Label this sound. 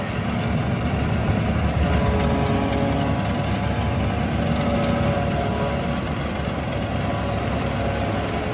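tractor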